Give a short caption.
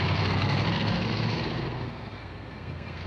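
City street traffic.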